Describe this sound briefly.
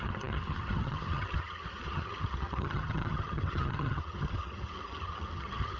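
Water rushing and gurgling past the hulls of a Hobie Cat catamaran under sail.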